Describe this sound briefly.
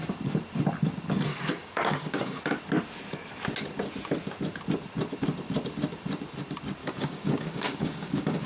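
A screwdriver turning screws out of a steel mounting bracket, with small scraping and clicking of the blade and metal parts handled on the table.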